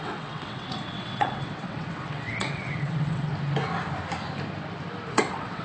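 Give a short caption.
Spatula scraping and knocking against a pan and a plate while pieces of fish in thick gravy are served out, with a few sharp clinks.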